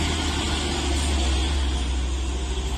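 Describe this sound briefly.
Heavy diesel engine of a tour bus crawling around a hairpin bend, a steady low rumble that grows louder as the bus comes close.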